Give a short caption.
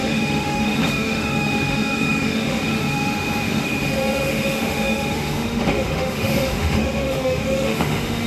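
JCB 3DX backhoe loader's diesel engine working under load, with a steady whine that wavers in pitch as the hydraulics move the arm. A few short knocks come from the bucket and soil.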